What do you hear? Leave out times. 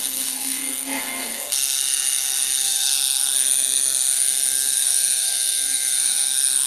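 Hand-made dual-coil tattoo liner machine running on about 5 volts, a continuous electric buzz.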